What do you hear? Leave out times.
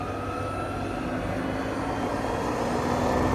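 AEG washing machine's drum spinning empty in the service-mode spin test.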